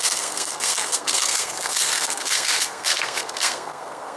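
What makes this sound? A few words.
footsteps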